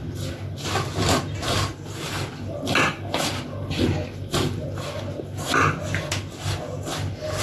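A hand rubbing and squeezing a dry, crumbly flour mix with a little oil in a steel bowl: soft repeated rustling scrapes, two or three a second. Louder scrapes come about two and a half seconds in and again about five and a half seconds in. This is the stage of rubbing oil into the flour before water is added for the dough.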